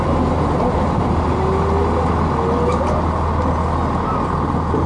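Passenger train carriage rolling slowly alongside a platform: a steady low rumble.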